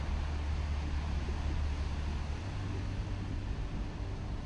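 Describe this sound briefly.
Steady low rumble under a rushing noise.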